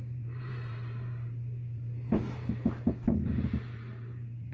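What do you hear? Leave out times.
Steady low hum in a small room.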